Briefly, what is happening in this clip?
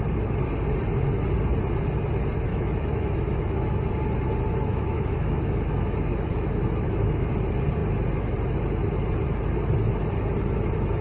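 Steady cabin drone of an Airbus A220-100 in its departure climb: the Pratt & Whitney PW1500G geared turbofan engines and the rush of air past the fuselage, heard inside the cabin as an even, deep rumble.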